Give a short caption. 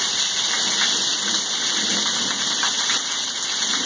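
Steady rain falling, a dense hiss with a close patter of drops striking hard surfaces.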